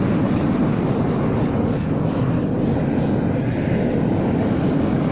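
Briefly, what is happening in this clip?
Small handheld propane roofing torch burning steadily, a loud continuous rush of flame, as it heats torch-down membrane around a vent pipe.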